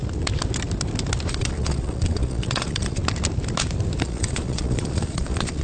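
Fireplace fire crackling, with irregular sharp pops over a steady low rumble of flames; the loudest pop comes a little under four seconds in.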